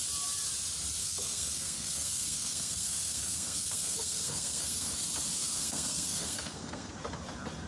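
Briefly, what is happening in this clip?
Ride-on miniature steam train rolling along its track: steam hissing from the locomotive over the low rumble and light clicking of the cars' wheels on the rails.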